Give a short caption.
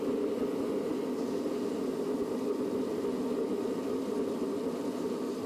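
Reddy Heater 55 kerosene forced-air heater running with a steady, even hum while its air-pump pressure is turned down from about 4 toward 3.4 on the gauge.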